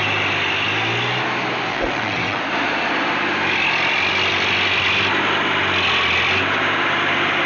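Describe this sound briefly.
Massey Ferguson 7250 Power Up tractor's three-cylinder diesel engine running at low speed with a steady low hum, as the tractor creeps through mud.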